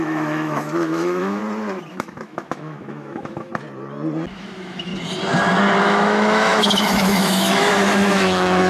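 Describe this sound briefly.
Skoda Fabia RS Rally2 rally car, with its turbocharged four-cylinder engine, driven hard on a tarmac test stage.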